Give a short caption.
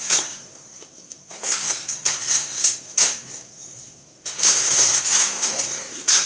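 Plastic grocery bags and food packaging rustling and crinkling in irregular bursts as groceries are handled and sorted, with light knocks of boxes and cans.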